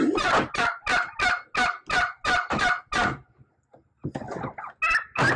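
Domestic turkeys calling: a rapid run of about ten short calls, roughly three a second, that stops about three seconds in.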